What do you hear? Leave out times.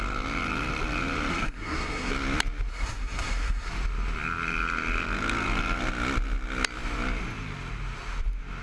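Motocross bike engine ridden hard on a dirt track, its pitch rising and falling as the throttle opens and closes, heard close up from an onboard camera with heavy wind rumble on the microphone.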